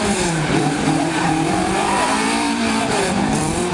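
Car engine revving hard in repeated rises and falls, as the car is slid around cones on a wet surface.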